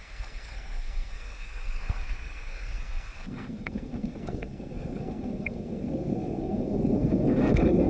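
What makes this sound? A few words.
creek water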